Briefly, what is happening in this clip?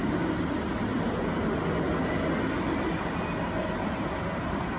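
Jet engine noise from a twin-engine airliner on final approach, just past overhead and moving away: a steady rushing rumble that slowly fades.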